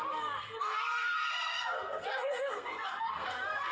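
A group of women laughing and calling out over one another, with one loud, high-pitched cry of laughter about a second in.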